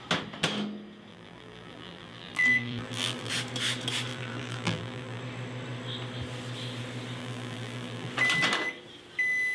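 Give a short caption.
Microwave oven melting butter in a small glass bowl: a few knocks and clacks, a beep as it starts.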